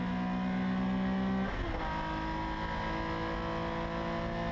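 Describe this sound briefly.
Porsche 911 ST's air-cooled flat-six racing at high revs, heard from inside the cockpit. The note climbs steadily in each gear and falls sharply at each of several gear changes.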